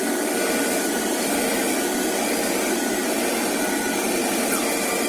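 MAKA PE 70 five-axis CNC machining centre running as it works a wooden block: a loud, steady mechanical noise with a faint high whine. It cuts off suddenly about five seconds in.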